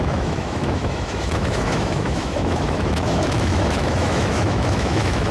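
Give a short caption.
Express passenger train running at speed, heard from onboard.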